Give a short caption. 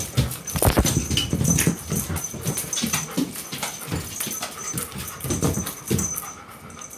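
A kitten and a German shepherd scuffling around a swung cat-teaser wand on a fabric sofa: irregular soft thumps and patter of paws.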